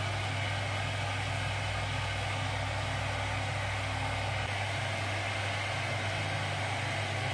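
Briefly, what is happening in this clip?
Commercial bakery dough mixer running steadily, its motor giving a constant low hum while the dough hook kneads a heavy batch of bread dough in a steel bowl.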